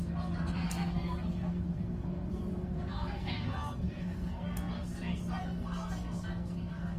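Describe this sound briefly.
Interior sound of a school bus on the move: its diesel engine runs with a steady low hum.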